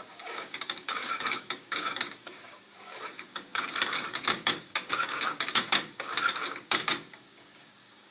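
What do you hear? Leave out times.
Metal spoon stirring and scraping in a pan of thick, dry bhuna prawn sauce.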